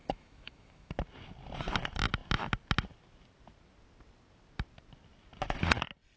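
Rustling and scraping handling noise close to the microphone, in two bursts, with a few sharp clicks between them.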